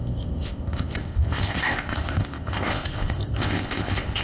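Metallised plastic snack bag crinkling in irregular crackles as a hand reaches in among the cheese rings inside.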